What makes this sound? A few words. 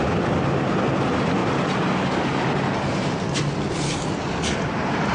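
ocean waves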